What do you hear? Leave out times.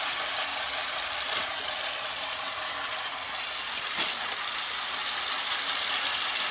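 The electric motor of a 1950s E-Z Kutr lawn mower running steadily while the mower drives across the grass, fading as it moves away and growing louder again as it comes back.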